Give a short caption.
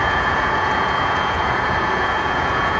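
Model freight cars of a long weighted train rolling past on the layout's track: a steady rattle of small metal wheels on the rails.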